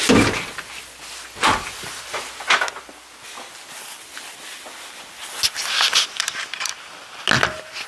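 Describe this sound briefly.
A house door being handled and shut.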